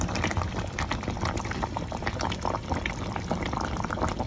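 Chicken curry gravy bubbling and popping as it simmers in a pan, a quick irregular crackle of small bursting bubbles, with a spatula stirring through it.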